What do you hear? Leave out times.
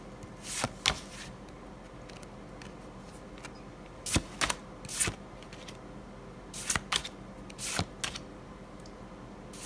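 Pokémon trading cards sliding against each other as they are flipped through one at a time: short swishes, often two or three close together.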